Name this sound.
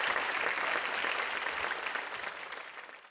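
applause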